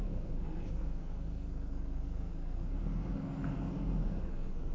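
Motorhome's diesel engine idling while the van stands still, a steady low rumble heard from inside the cab.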